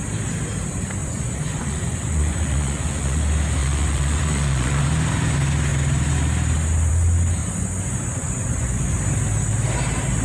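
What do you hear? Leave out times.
Low engine rumble of road traffic.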